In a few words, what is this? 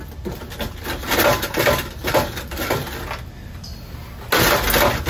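ceiling fan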